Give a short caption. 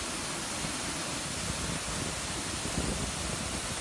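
A waterfall and the rapids below it rushing over boulders: a steady, even rush of water.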